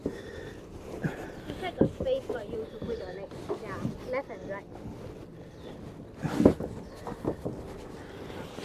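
A few soft knocks and bumps as a person climbs into a white plastic paddle boat at a wooden jetty, the loudest about six seconds in, under quiet, indistinct voices.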